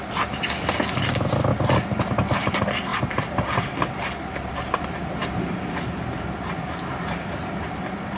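Close-miked chewing and mouth sounds of eating, with many small wet clicks, and a low, drawn-out burp from about a half to two and a half seconds in.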